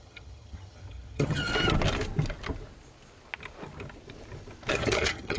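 Cordless power tool's electric motor running in two bursts, the first about a second in with a whine that rises as it spins up, the second near the end.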